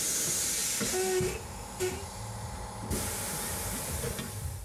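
Loud spraying hiss of pressurised air or aerosol in two long bursts, with a quieter gap between them; the second burst cuts off abruptly near the end.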